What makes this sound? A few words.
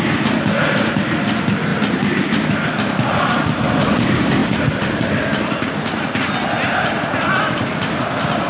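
crowd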